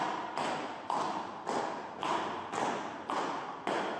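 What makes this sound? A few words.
footsteps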